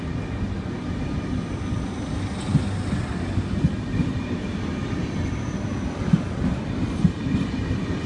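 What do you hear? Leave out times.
ÖBB Railjet passenger coaches rolling past as the train pulls away: a steady rumble with the wheels clacking over the rail joints, the clacks coming more often as it gathers speed.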